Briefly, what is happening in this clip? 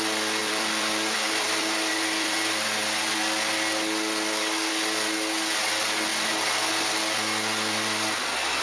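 Gas backpack leaf blower running steadily at high speed, a loud engine hum under a rush of air.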